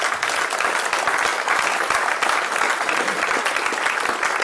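Audience applauding: steady, dense clapping from many hands.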